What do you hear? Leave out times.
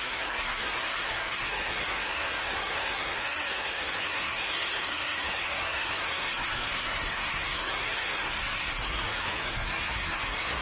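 Case IH Quadtrac 620 tracked tractor running loud and steady, pulling a cultivator and roller.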